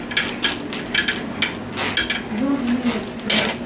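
Light metal clicks and scrapes from a lathe spindle's throw-off being unscrewed by hand to force a tapered attachment off the shaft, with one sharper click near the end.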